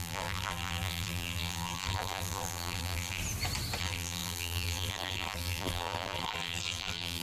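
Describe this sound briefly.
Birds chirping and calling over a steady low hum, with scattered knocks and clatters as things are handled in the back of a van.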